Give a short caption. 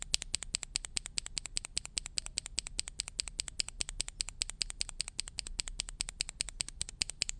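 A Royal Kludge (RK) red linear mechanical keyboard switch with a PBT keycap, pressed over and over by a finger.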